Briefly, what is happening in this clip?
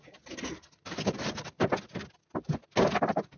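Domestic pigeons cooing, over repeated knocks and clatter of square metal tins being carried and stacked on wooden shelves as loft nest boxes.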